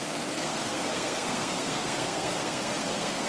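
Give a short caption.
Chōshi Ōtaki waterfall: a wide curtain of water crashing into its plunge pool, a loud, steady rushing.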